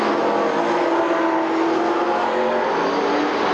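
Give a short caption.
A pack of stock cars racing around a short oval track, several engines running at once, their notes overlapping and rising and falling as the cars go by.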